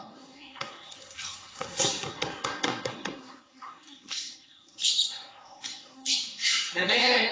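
Small pet parrots chirping in short, high calls, with a man's voice briefly near the end.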